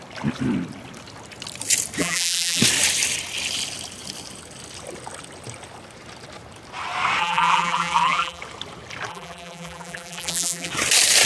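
Hand-pumped PVC suction gun sucking water and sediment from the riverbed: gurgling slurps as the plunger is drawn, with two louder sloshing gushes, about two seconds in and near the end.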